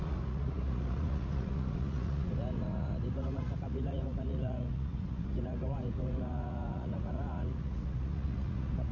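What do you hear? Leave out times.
Steady low rumble of wind and road noise on a handlebar-mounted camera while a Yamaha scooter rides slowly through dense traffic, with cars and trucks around it. A voice talks briefly a few times over the noise.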